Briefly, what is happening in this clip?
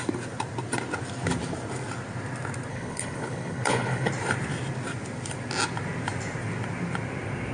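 Thin die-cut cardstock clicking and snapping as small tabs and slots are pressed and poked out with fingers and a metal needle.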